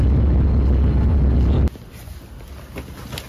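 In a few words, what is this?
car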